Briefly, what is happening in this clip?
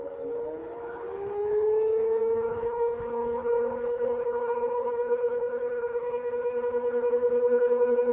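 Several outdoor warning sirens sounding together in their weekly test on the attack signal.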